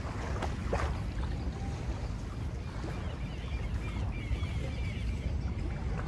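Water moving on the river with wind rumbling on the microphone, a couple of sharp knocks about half a second in, and a run of faint high chirps in the middle.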